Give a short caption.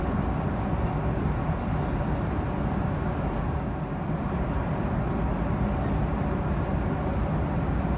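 Steady cabin noise inside a Rolls-Royce-powered Boeing 747-400 at cruise: the even rush of airflow and engines.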